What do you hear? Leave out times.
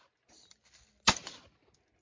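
Rifle shots on an outdoor range.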